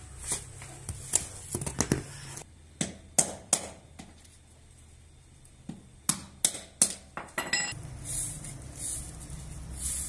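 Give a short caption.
Sharp clinks and knocks of metal utensils and dishes, several loud ones close together.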